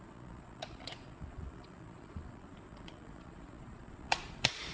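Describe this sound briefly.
Sharp plastic clicks and knocks as a plug-in socket tester is handled and pushed into a 13 A wall socket to check its wiring. There are about six clicks.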